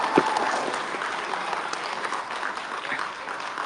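Audience applauding, gradually dying away.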